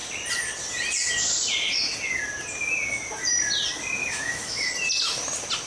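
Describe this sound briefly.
Wild birds calling and singing: many quick, high chirps and short trills, at times with a steady hiss behind them. The mix of birds and background changes abruptly a few times.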